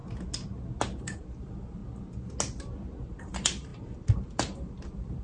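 Scattered light clicks and taps of plastic makeup packaging being handled, such as caps and sticks being opened, about eight sharp ones spread irregularly over a low steady room hum.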